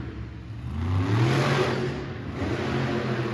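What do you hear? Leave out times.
Monster truck engine revving hard in short bursts.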